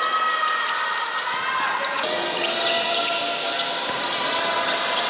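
Basketball dribbled on a hardwood court during live play, with sharp bounces amid voices and long held tones echoing around the gym.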